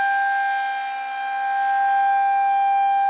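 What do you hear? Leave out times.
Federal Signal 2001-SRNB single-tone chopper siren sounding a steady Alert tone.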